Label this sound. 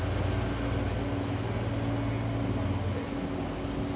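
engine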